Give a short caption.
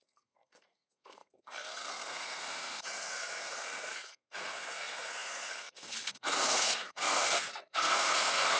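Handheld circular saw cutting a pecan slab into strips.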